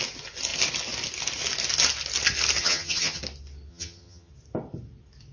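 Plastic bag crinkling and rustling as it is handled, for about four seconds, then dying away to a couple of light clicks.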